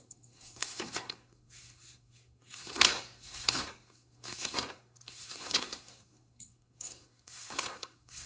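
Paper pages of a softcover workbook being turned one after another: a string of short papery swishes, roughly one a second.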